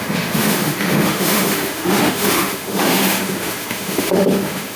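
Wooden rolling pin pressing and rolling over a sheet of puffed rice and jaggery on a metal tray, with uneven crunching scrapes and a sharp knock about four seconds in, over a steady low hum.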